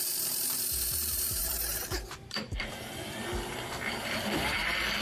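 Bridgeport milling machine's table power feed motor running, driving the table across with its handwheel spinning. About two and a half seconds in there is a sharp click and a short lull, then it runs again with a rising whine near the end.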